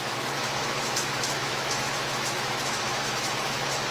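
Steady whooshing noise of electric fans and an air conditioner running, with a constant low hum underneath.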